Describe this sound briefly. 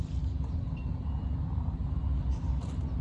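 Steady low outdoor rumble with a faint steady hum underneath; no single event stands out.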